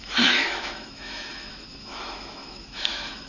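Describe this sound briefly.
A person breathing audibly.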